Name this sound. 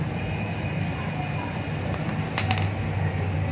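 metal clinking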